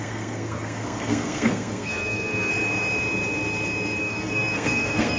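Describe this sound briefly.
A 5-layer paper straw making machine running: a steady mechanical noise over a low hum, with a few sharp clicks.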